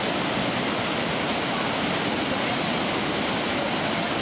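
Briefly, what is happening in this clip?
Whitewater of the Niagara River rapids rushing over rock ledges: a loud, steady rush of churning water that does not change.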